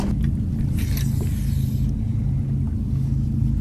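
Steady low hum of a small electric motor aboard a bass boat, over low rumble, its pitch stepping down just after the start. A brief hiss about a second in.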